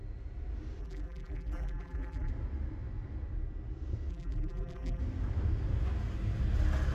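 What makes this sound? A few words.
vehicle engine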